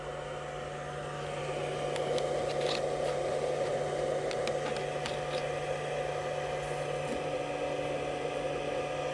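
Cooling fan of a 500 W pure sine wave inverter running steadily under a light load, a whirring noise with a steady hum, a little louder from about a second in. There are a few light clicks near the inverter.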